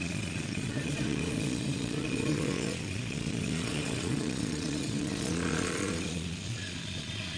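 A motor vehicle engine running, its pitch slowly rising and falling.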